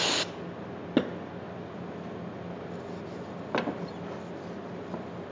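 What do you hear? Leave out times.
A cloth rubbing over the handles of large tongue-and-groove pliers.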